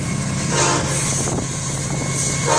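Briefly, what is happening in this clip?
Florida East Coast Railway diesel freight locomotive sounding its horn as it approaches a grade crossing.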